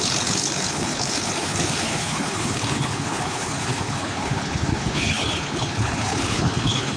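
Steady engine and traffic noise from a busy street and a construction site's heavy machinery.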